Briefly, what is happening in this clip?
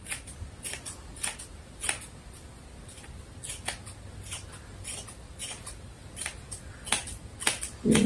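Grooming scissors snipping through a Schnauzer's matted beard hair: a string of faint, separate snips at uneven intervals, cutting the mats in half close to the lips.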